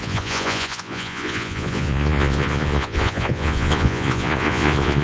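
Strong, gusty wind buffeting the microphone on a small sailboat, mixed with rain and choppy water splashing. A loud, steady rush broken by irregular sharp gusts and knocks, easing briefly about half a second in.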